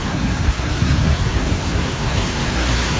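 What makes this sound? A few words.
rain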